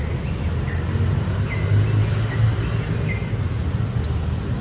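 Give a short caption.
Outdoor forest ambience.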